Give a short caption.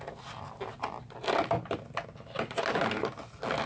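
Plastic and cardboard product packaging crinkling and crackling as booster packs are pulled out of it, in irregular short snaps.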